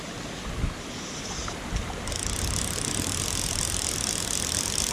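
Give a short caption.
Wind buffeting the microphone: a steady low rumble with a few louder gusts.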